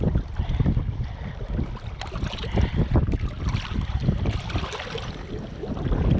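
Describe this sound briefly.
Wind buffeting the microphone in gusts, with small waves lapping on a rocky shore and the rustling and small clicks of hands unhooking a channel catfish.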